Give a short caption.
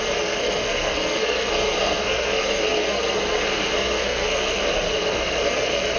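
Accuturn brake lathe running with a brake drum spinning on its arbor.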